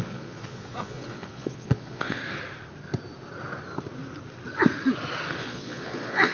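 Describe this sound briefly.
Football being kicked on an artificial-turf pitch.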